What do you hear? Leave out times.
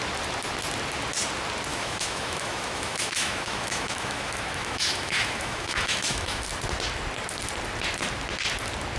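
Wood campfire crackling, with irregular sharp pops and snaps over a steady background hiss.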